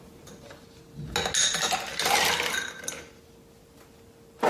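Ice cubes clattering into a metal cocktail shaker tin for about two seconds, with a single sharp metallic clank near the end. The ice is going in first, before the liquid is shaken, for a reverse dry shake.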